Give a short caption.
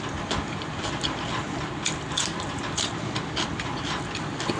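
A person eating close to the microphone: irregular sharp clicks of chewing and lip smacking, with a few longer crunches of raw cucumber and cauliflower.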